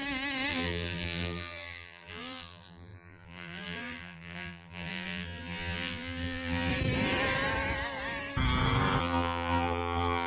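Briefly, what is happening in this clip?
Gas two-stroke engines of large-scale RC cars revving up and down over and over as they are driven, the pitch rising and falling with each burst of throttle.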